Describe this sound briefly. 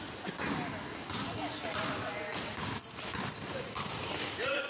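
Gym sound of a youth basketball game.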